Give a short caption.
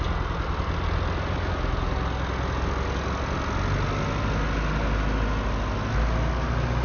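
A motor vehicle on the move.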